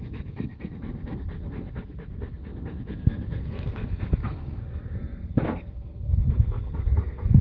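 A dog panting in quick, steady breaths, growing louder toward the end.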